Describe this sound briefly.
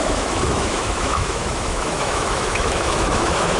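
Sea surf washing over shoreline rocks, a steady rush of waves.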